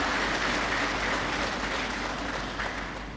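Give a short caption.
Audience applauding.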